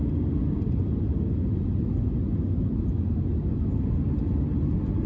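Cabin noise of an Airbus A320neo on approach: a steady low rumble of its CFM LEAP-1A engines and the air rushing past the fuselage.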